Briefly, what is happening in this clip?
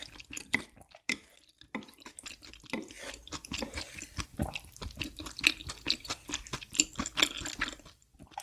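Close-miked eating of creamy spicy udon noodles: wet chewing with fast mouth clicks, broken by about three loud slurps of noodles.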